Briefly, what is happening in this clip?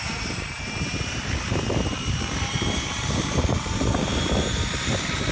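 Electric RC helicopter (JR Forza 700 with a Scorpion brushless motor) spooling up on the ground.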